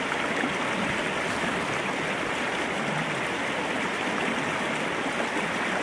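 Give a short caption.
A shallow, rocky river running over stones.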